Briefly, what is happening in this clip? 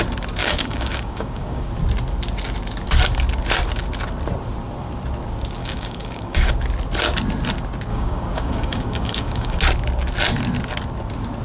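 Foil wrappers of Panini Illusions football card packs being torn open and crinkled by hand, with cards handled and stacked. Quiet overall.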